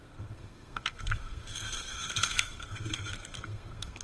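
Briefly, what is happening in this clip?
Cut top of a tree being pushed over by hand: a few sharp cracks.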